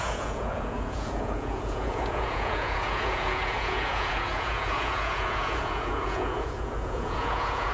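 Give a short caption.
A drain jetter's engine runs steadily.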